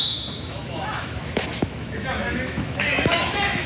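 A basketball bouncing a few times on a hardwood gym floor, with faint voices in the hall.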